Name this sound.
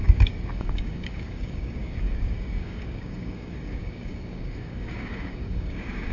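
clicks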